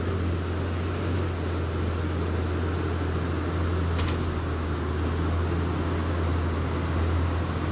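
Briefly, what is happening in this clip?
Diesel dump truck running as it drives over a gravel driveway, its engine and the crunch of stone slowly growing louder as it approaches.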